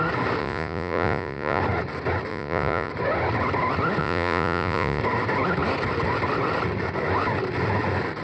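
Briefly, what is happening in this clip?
On-board sound of a Serpent SDX4 Evo 4wd electric RC buggy racing: the motor and drivetrain whine rising and falling in pitch with the throttle, over a constant rattle and rumble from the chassis and tyres on the track, with brief dips in loudness now and then.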